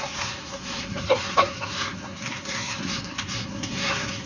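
Heavy rain pattering and splashing into shallow floodwater on a floor. Two short, sharp calls cut through about a second in.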